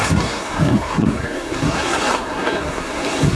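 Climbing noise: gloved hands and clothing scraping and brushing against tree bark, with irregular knocks and rustles close to the camera and a louder scrape near the end.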